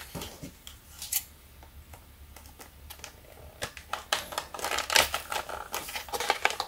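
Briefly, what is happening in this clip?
Plastic blister packaging being cut and torn open by hand.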